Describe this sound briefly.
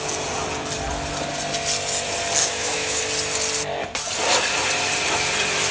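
High-pressure washer running, its pump motor humming under the hiss of the water jet spraying onto a steel truck chassis.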